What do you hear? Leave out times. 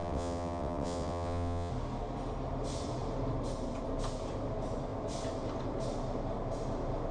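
Fairbanks-Morse H-12-44 switcher's opposed-piston diesel engine running steadily, heard from inside the cab.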